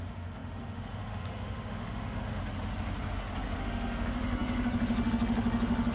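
Semi truck's diesel engine idling, a steady rhythmic throb that grows louder as the truck is approached. A short click near the end.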